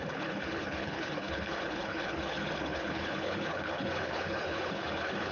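Alfa Alfamatic 103-3 sewing machine running steadily with its bobbin winder engaged, winding thread onto the bobbin.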